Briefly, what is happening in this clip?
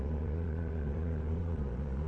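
Kawasaki ZX-10R's inline-four engine with an SC-Project exhaust, running loud at a steady pitch while riding.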